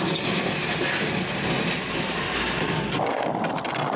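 Skateboard wheels rolling over tiled stone pavement, a steady rumble. A run of sharp clicks comes near the end.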